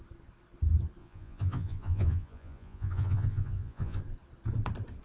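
Typing on a computer keyboard: a run of irregular key clacks with dull thumps under them, starting about a second in.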